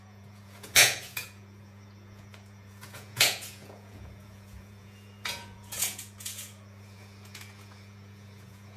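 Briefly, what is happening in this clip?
Hand-cutting vegetables with a knife over a steel plate.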